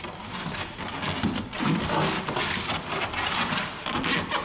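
Hands pressing and rubbing seam tape down onto foil-faced foam sound-deadening mat on a truck's cab floor: an irregular scratchy rubbing and rustling with small crackles.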